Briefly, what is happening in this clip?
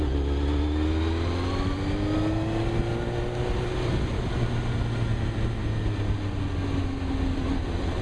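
Suzuki GSX-R 1000 inline-four motorcycle engine under way, its pitch rising and falling again and again as the rider accelerates and eases off, heard from a helmet-mounted camera over a steady low rumble.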